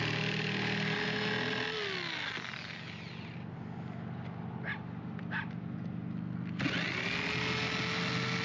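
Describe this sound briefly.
Corded Skil jigsaw cutting through a shuttle bus's fiberglass roof, run in four separate cuts.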